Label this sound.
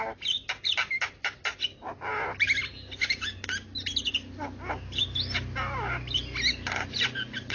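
myna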